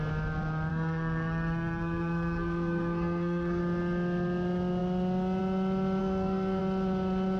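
Peugeot 103 moped's 50cc two-stroke single-cylinder engine running under way at steady throttle. Its pitch dips briefly at the start, then climbs slowly and evenly.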